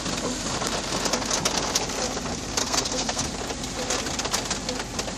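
Heavy thunderstorm rain hitting a vehicle's roof and windshield, heard from inside the cab: a steady hiss made of many separate drop hits.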